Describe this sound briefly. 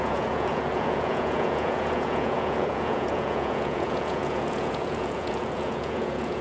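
A tractor engine runs steadily while pulling a Rhino TS10 flex-wing rotary mower. After a drop in level and a couple of short clicks.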